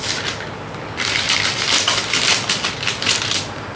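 Parcel packaging being torn open and handled, with a dense run of crinkling, crackling noise from about a second in until near the end.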